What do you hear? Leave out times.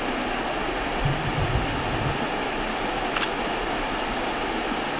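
Steady rush of a waterfall cascading over a rhyolite shut-in into a pool.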